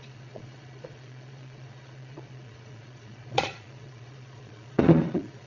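Ceramic bowl clinking against the rim of a stainless steel pot as couscous is tipped in, then a louder knock about four and a half seconds in as the bowl is set down on the counter. A steady low hum runs underneath.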